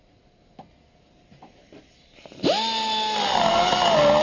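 A few light clicks of handling, then about halfway through a die grinder starts, spinning up quickly to a high whine. Its pitch dips and wavers as the burr cuts into the exhaust port of a Jeep 4.7 V8 aluminium cylinder head during porting.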